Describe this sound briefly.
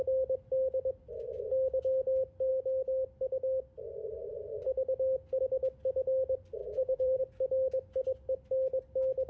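Morse code (CW) heard on an Icom IC-746PRO HF transceiver tuned to the 80-metre band: a single steady mid-pitched tone keyed on and off in quick dits and dahs. Between characters, narrow-filtered band hiss swells up, with faint crackles of static.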